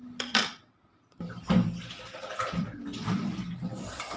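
A few clicks of a utensil against the plate and pan. Then, about one and a half seconds in, continuous sloshing of fish broth in the pan as the utensil works among the boiled sardines, over a steady low hum.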